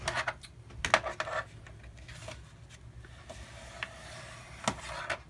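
Cardstock being folded along its score line and the crease rubbed down with a bone folder: a few short scraping strokes in the first second and a half, softer rubbing through the middle, and a light click about five seconds in.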